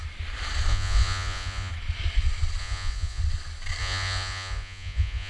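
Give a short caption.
Skis sliding and scraping over snow with a steady hiss, and wind buffeting the microphone throughout.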